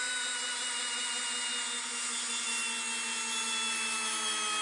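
Makita 12-volt cordless screwdriver driving a long screw into a wooden log. Its motor gives one continuous whine that slowly falls in pitch, with no impact hammering.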